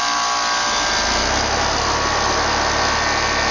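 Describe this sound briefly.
Rheem heat pump outdoor unit running.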